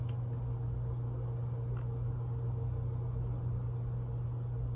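A steady low hum of background room noise that does not change, with a few faint clicks, one near the start and one about two seconds in.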